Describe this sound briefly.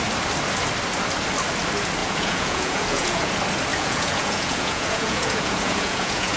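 Heavy rain of an approaching typhoon falling steadily.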